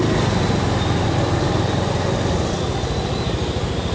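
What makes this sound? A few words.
vehicle engine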